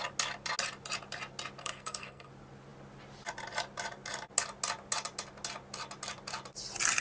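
Fingers pressing and smoothing blue painter's tape onto a lacquered guitar body, making a run of light ticks and clicks. A short scratchy rasp of tape comes near the end.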